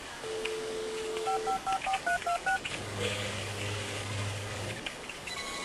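Telephone dial tone, then seven quick touch-tone key beeps as a number is dialled, followed by a low buzzing tone for about two seconds.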